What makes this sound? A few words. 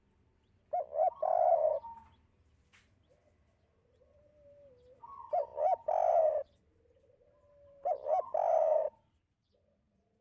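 dove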